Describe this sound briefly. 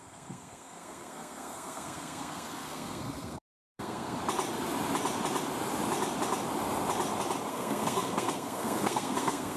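Electric commuter train passing close by, its wheels clattering over rail joints.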